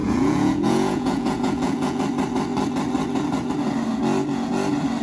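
A truck engine revving as it drives past, its pitch rising over the first second and then held high with a fast, even pulsing from the exhaust.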